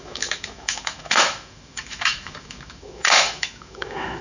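Nikon F3 35mm SLR being wound on and fired: light mechanical clicks from the wind-on lever and two sharp clacks of the mirror and horizontal titanium-foil focal-plane shutter, about two seconds apart.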